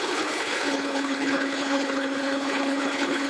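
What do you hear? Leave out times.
Countertop blender puréeing mango chunks with coconut milk.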